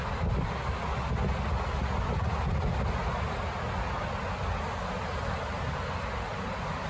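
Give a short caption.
Steady low rumble and hiss of the Kuala Lumpur monorail.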